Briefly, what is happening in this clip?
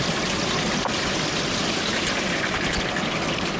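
Clicks and light handling noises as fried pieces are arranged on a paper-lined tray.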